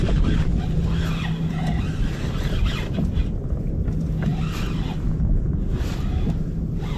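Wind rumbling on the microphone and water washing against a plastic fishing kayak's hull on open ocean, with a faint steady low hum.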